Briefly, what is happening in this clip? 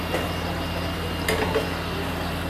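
Hot oil sizzling steadily in a frying pan as deep-fried samosa rolls are lifted out with metal tongs, with a few light clicks of the tongs, over a low steady hum.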